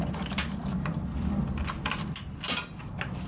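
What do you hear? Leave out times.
Light clicks, knocks and rattles of a motorcycle wiring loom and its plug connectors being handled and pulled along the frame, over a steady low hum.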